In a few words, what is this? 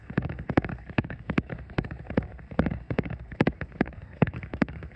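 footsteps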